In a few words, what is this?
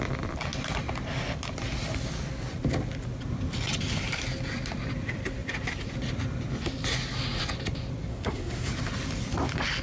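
book pages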